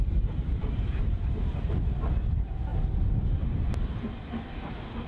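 Two GWR 4-6-0 steam locomotives, a Hall and a Castle, working a train past, heard as a heavy, continuous rumble with strong wind buffeting on the microphone.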